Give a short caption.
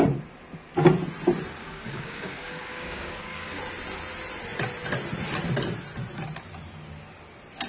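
Small wooden drawers of an antique-style chest being slid open and pushed shut by hand: a string of short wood-on-wood scrapes and knocks.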